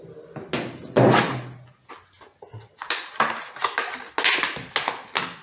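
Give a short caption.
A windscreen wiper blade and its plastic packaging being handled by hand. There are a few small plastic clicks.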